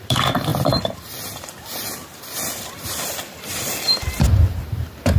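A grass broom sweeping dry, stony earth in short scratchy strokes. About three and a half seconds in, it gives way to a long-handled hoe striking hard ground three times, about once a second, each blow a sharp knock with a low thud.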